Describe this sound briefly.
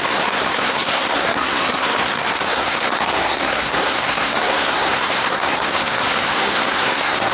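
Steady rain falling on a water surface, a dense, even hiss of countless drops.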